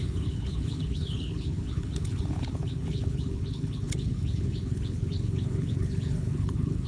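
Short, high chirps of a small wild creature, repeated about three times a second for several seconds from about one and a half seconds in, over a steady low rumble.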